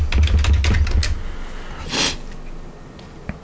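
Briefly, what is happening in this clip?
Computer keyboard typing: scattered keystrokes and short runs.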